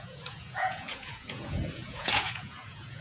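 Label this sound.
pull tab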